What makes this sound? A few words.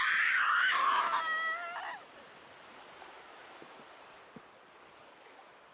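ocean waves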